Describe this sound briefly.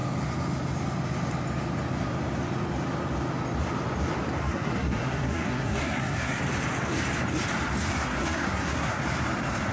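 Tank cars of a freight train rolling past close by: a steady rumble of steel wheels on rail.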